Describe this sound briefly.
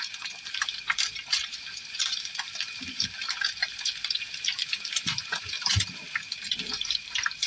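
Egg frying in a little oil in a nonstick pan on a portable gas stove: a steady sizzle with irregular spitting pops and crackles.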